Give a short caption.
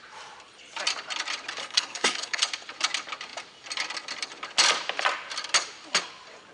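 Foosball in play on a Bonzini table: irregular sharp clacks as the ball is struck by the rod figures and knocks against the table, with the rods rattling as the players work them. The clacks come sometimes singly and sometimes in quick bursts of rattling.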